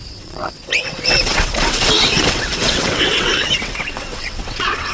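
A warthog charging a leopard through dry grass: a rushing, rustling noise of the chase, with scattered short, high squeals and cries.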